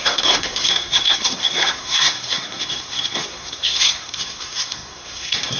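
A ruler slid through stiff cardstock loops and shifted over a plastic cutting mat: faint rubbing and scraping of card, ruler and plastic, with scattered light clicks and taps.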